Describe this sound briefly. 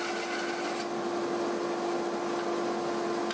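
Bandsaw running with a steady hum, sawing a block of wood into thin slices against a fence.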